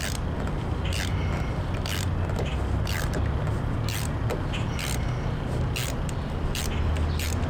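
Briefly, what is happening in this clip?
Self-tapping screws being driven by hand into the hood pin mount.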